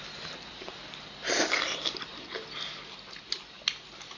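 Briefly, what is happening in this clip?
Close eating sounds from people eating chicken leg pieces and rice by hand: many short, irregular smacks and clicks of chewing and biting.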